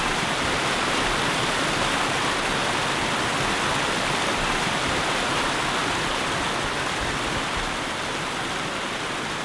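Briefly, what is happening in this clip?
Rushing mountain river.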